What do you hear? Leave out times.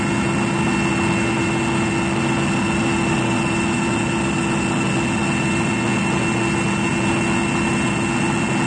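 Helicopter in flight, heard from inside the cabin: a loud, steady drone of turbine engines and rotor with a constant high whine.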